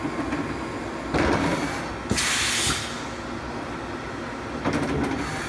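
Machine-shop background: a steady low hum with a few sharp knocks, and a short loud hiss about two and a half seconds in.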